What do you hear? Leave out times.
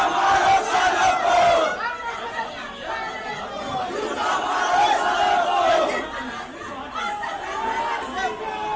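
A crowd of men shouting and yelling over one another, with several long drawn-out yells rising above the din.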